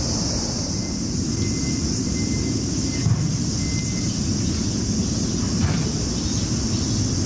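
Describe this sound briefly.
Steady shrilling chorus of summer cicadas over a low, steady rumble.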